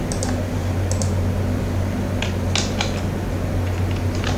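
Computer keyboard and mouse clicks, about nine short sharp clicks in small groups as code is selected, copied and pasted, over a steady low hum.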